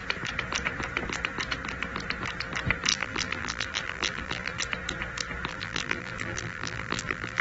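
A kitten suckling from a feeding bottle: faint, rapid wet clicks from its mouth working the nipple, several a second and uneven.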